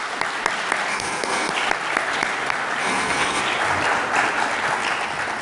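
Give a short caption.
Audience applause, with one person clapping right at the lectern microphone.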